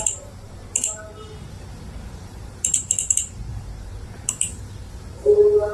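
Computer mouse clicking: single clicks, then a quick run of four or five clicks about two and a half seconds in and a pair shortly after. A brief pitched hum is heard near the end.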